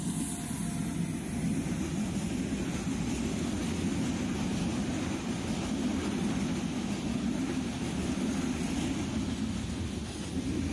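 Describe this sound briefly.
Container freight train passing close by behind a Railpool Bombardier TRAXX electric locomotive.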